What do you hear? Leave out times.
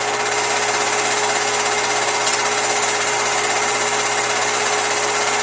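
Film projector running, a steady mechanical whir that stays even throughout.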